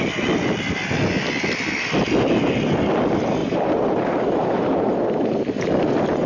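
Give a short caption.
Loud, uneven rushing noise of wind buffeting the microphone as it moves along the road, with indistinct voices mixed in.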